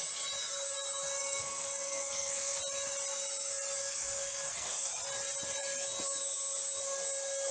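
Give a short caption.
Black & Decker Pivot cordless handheld vacuum, powered by a Milwaukee M18 battery, running at a steady high whine with rushing air as it sucks along stair treads.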